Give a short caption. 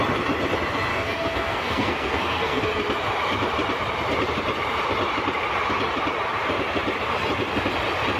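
Indian Railways ICF passenger coaches running past close by at speed.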